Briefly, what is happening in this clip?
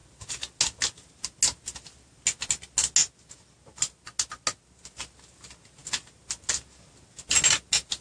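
Screwdriver tightening M3 bolts into lock nuts on a 3D-printer extruder to clamp the hot end: irregular small clicks and ticks of the tool and hardware, in clusters.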